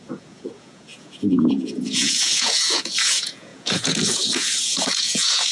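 Paper rustling on the desk, then a Derwent Graphitint pencil scratching across a paper tile as it shades, in quick strokes. The sounds start almost one and a half seconds in and pause briefly around three and a half seconds in.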